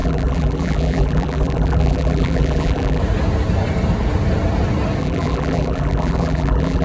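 Steady low rumble of airport terminal background noise with a faint steady hum and a murmur of distant voices.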